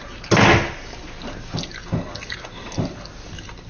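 Mouth sounds of eating stewed chicken feet: biting and chewing, with one loud, sharp sound about half a second in that fades quickly, then a few softer short mouth noises.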